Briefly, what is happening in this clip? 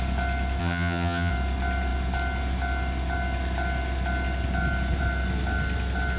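Taiwan Railways freight train approaching slowly, its locomotive giving a steady low rumble. A high tone pulses rapidly and steadily throughout.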